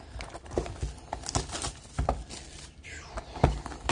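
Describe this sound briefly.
A cardboard hobby box of trading cards being opened by gloved hands: crinkling and tearing of its wrapping and flaps, with many short, irregular taps and knocks of cardboard on the table.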